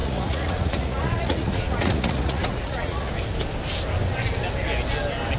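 A steady low rumble from a ride-on Dalek rolling along, with scattered light knocks, under a crowd's chatter.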